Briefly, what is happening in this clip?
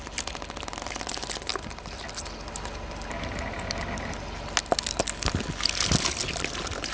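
Car tyre slowly rolling over and crushing plastic soda bottles filled with water beads: crackling with many sharp cracks and snaps as the plastic gives way and the beads burst.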